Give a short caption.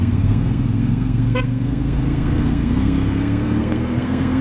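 CFMOTO 450MT's parallel-twin engine running steadily while riding.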